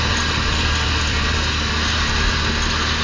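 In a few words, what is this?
ATV engine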